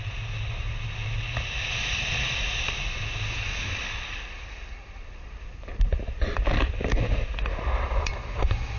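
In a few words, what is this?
wind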